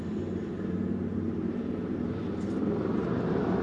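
Low, steady engine hum, as of a motor vehicle running, slowly growing louder.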